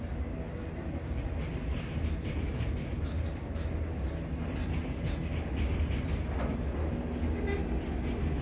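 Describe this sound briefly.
Freight cars rolling past close by: a loud, steady rumble of steel wheels on the rails, with clattering as the wheels cross the rail joints.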